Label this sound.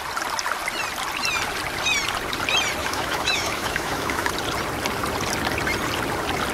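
water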